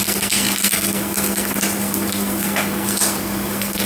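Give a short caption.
Flax and poppy seeds sprinkled by hand onto raw cracker dough on a parchment-lined baking tray, making faint, scattered light ticks and patter as they land. A low steady hum runs underneath.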